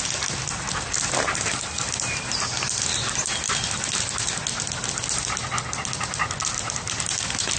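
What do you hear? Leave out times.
German shepherds panting.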